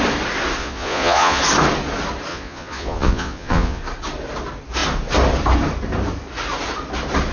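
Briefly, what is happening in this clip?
Irregular thumps and rustling as two grapplers in cotton gis drop onto foam puzzle mats and push back up during sprawl drills: hands, knees and bodies landing on the mats, with the fabric brushing.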